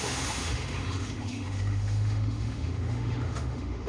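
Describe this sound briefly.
Kitchen tap running full into a stainless steel sink as small mushrooms are rinsed in a plastic colander.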